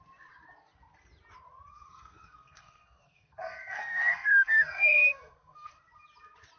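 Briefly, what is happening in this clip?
A white-rumped shama calls with short sweeping whistles and a long run of fast ticking chatter.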